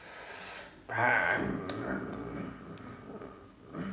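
Wordless vocal sounds and breathing from a man signing: a loud voiced sound about a second in that fades over the next two seconds, with a sharp click partway through.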